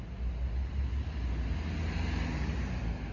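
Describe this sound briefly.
Outdoor street noise: a steady low rumble of wind on the microphone under traffic.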